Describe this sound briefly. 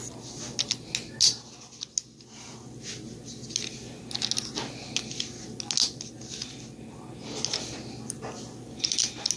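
Plastic LEGO bricks being handled and pressed together: scattered sharp clicks and short bursts of rustling, with a few louder snaps.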